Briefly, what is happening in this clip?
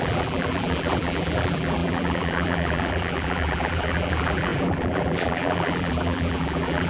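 Small jump plane's engine and propeller droning steadily in flight, with wind rushing in through the open door.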